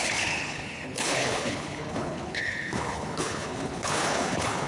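Badminton rally: rackets striking the shuttlecock in sharp smacks roughly a second apart, echoing in a large hall, with a short squeak of shoes on the court about halfway through.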